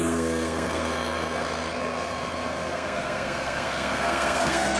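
A vehicle engine running steadily. A second engine at a different pitch comes in near the end.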